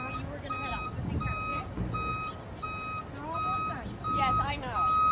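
A vehicle's reversing alarm beeping, a steady high beep repeating about every two-thirds of a second.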